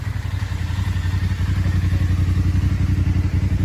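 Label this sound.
motorcycle engine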